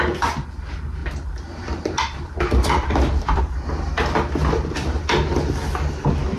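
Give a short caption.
Handling and rummaging in a clear plastic makeup pouch: irregular crinkles and sharp clicks of makeup products knocking together.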